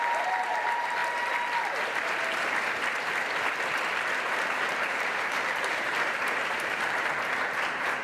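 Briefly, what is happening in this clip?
Audience applauding steadily.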